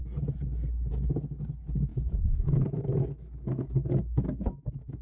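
Dirt bike's hollow plastic fuel tank being handled and turned over, giving irregular knocks, taps and rubbing scrapes over a steady low rumble.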